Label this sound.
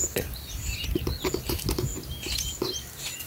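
birds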